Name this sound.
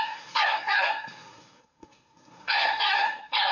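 dog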